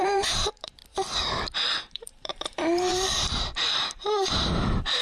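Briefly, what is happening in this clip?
A person breathing hard in repeated gasps and sighs, a few of them voiced as short moans.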